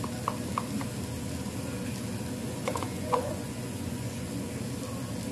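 Steady sizzling of food frying in a pan, with a few light clicks of a metal spoon against small ceramic bowls as ssamjang is spooned in.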